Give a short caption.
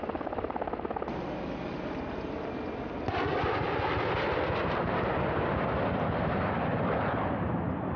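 AH-64 Apache attack helicopters.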